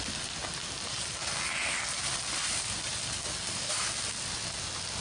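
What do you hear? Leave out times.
Takoyaki batter sizzling on an electric takoyaki plate: a steady soft hiss with a few small clicks.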